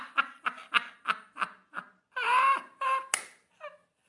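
A man laughing hard in short, rhythmic bursts, about three a second, breaking into a longer, higher-pitched laugh about halfway through.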